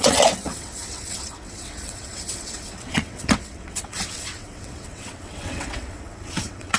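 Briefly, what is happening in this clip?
Rice cooker parts being handled.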